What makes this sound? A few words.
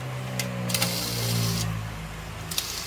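electric screwdriver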